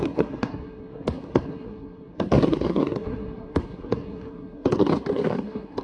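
Aerial firework shells bursting with sharp bangs, each wave followed by a stretch of dense crackling from glittering stars. The waves come about every two and a half seconds, three times.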